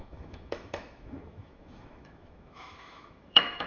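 Light clicks and knocks of baking tools and hands on a granite countertop while dough is pressed together and a wooden rolling pin is taken up. The loudest is a sharp knock with a brief ring near the end, followed by a smaller knock.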